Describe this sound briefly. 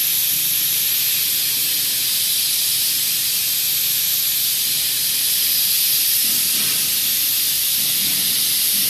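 Laser cutting machine cutting a stainless steel sheet: a loud, steady hiss of assist gas jetting from the cutting head, with a faint low hum beneath.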